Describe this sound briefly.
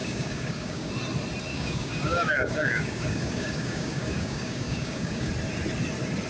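Steady in-cabin road noise of a vehicle cruising on a highway.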